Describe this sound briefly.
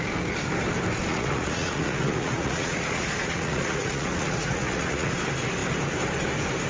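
Wood crusher running, shredding wood into sawdust.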